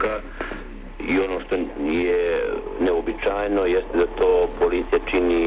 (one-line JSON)
{"title": "Radio under sanctions Belgrade, Serbia", "date": "1999-06-25 20:00:00", "description": "archive recording, from a trip to Belgrade in 1999", "latitude": "44.80", "longitude": "20.49", "altitude": "140", "timezone": "Europe/Belgrade"}